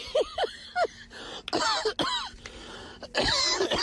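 Hearty laughter in quick, high-pitched bursts, several to a second, coming in three bouts with short breaks.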